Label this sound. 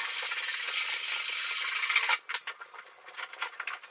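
saw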